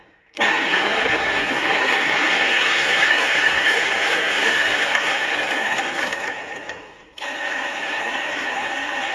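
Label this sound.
mixer motor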